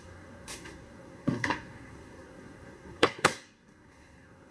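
Metal parts knocking and clinking as they are handled: a cluster of knocks about one and a half seconds in, then two sharp clicks just past three seconds, the loudest.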